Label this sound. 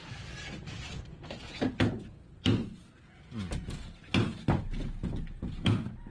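hand saw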